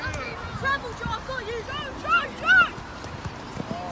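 Players and touchline spectators at a youth football match shouting short wordless calls, several voices overlapping, with two louder shouts about two and a half seconds in.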